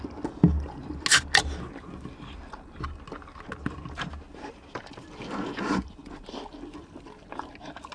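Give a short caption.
A spaniel eating and licking from a stainless-steel bowl.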